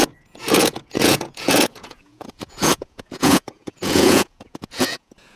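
A Ryobi ONE+ 18 V cordless impact driver driving screws through the awning arm bracket into the caravan wall, in about nine short bursts of rattling, each under a second long.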